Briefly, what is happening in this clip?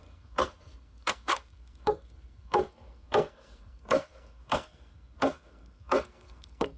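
Machete chopping into a green bamboo pole.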